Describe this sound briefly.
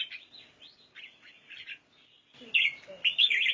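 Caged red-whiskered bulbul calling over and over in short, bright chirping phrases.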